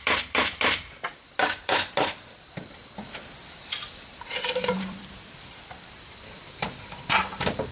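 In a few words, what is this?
wood knocking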